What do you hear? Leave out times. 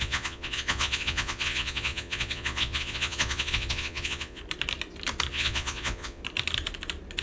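Fast typing on a Roccat Vulcan 122 AIMO low-profile mechanical keyboard with Roccat's own Titan tactile switches: a rapid, steady clatter of key clicks.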